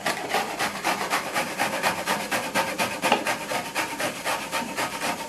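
Raw mango being grated by hand on a stainless steel grater: a quick, even run of rasping strokes, about five a second.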